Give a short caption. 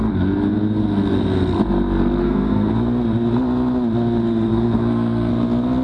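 Pit bike's single-cylinder engine heard from on board, its revs rising and falling through the corners of a tight track.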